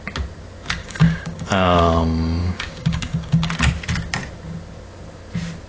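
Computer keyboard keys being pressed: a few scattered keystrokes, then a quicker run of them after about three seconds.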